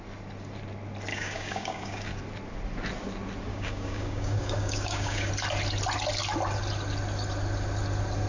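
Water running from a tap into a glass measuring jug, the sound swelling as it fills, with a few clinks of the jug about halfway through, over a steady low hum.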